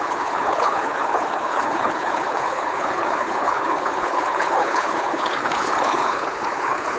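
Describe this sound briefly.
Steady rushing and gurgling of a small, shallow stream of muddy water flowing along an earth bank, with a few faint small splashes or knocks.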